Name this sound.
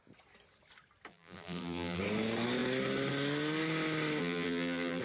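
outboard motor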